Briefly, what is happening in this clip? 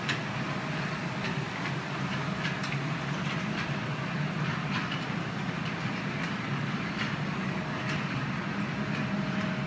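Miniature ride-on train running along its small track: a steady low rumble with scattered clicks.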